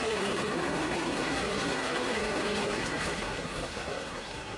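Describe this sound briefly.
A passenger train passing at close range.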